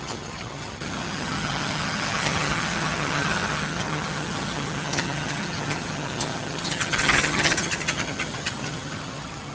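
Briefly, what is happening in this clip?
A motor vehicle passing by.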